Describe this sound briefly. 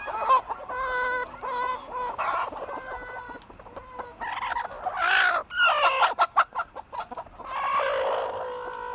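A flock of brown laying hens clucking and calling, many voices overlapping.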